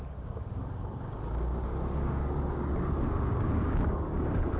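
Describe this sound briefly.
Motorcycle engine running while riding through traffic, with road and wind noise. The engine pitch rises and falls a few times as it speeds up and slows.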